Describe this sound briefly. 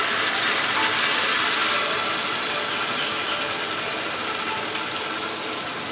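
Vegetable fritter batter frying in hot oil in a saucepan.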